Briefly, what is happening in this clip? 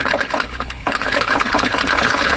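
4L60E reverse input housing being wiggled and turned by hand as it drops down over the input housing in the transmission case: a rapid metallic rattle and clicking of splined steel parts working into mesh, in several spells with short pauses.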